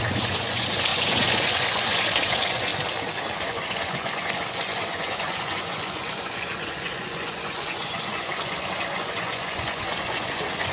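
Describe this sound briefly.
Vegetable curry boiling hard in a wide kadai over a wood fire: a steady bubbling hiss as its water cooks down.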